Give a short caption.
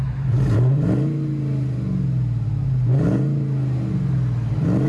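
2008 Ford F-150's 5.4-litre Triton V8 breathing through a Flowmaster FlowFX single-in, dual-out muffler with 2.25-inch side-exit tailpipes. It idles steadily.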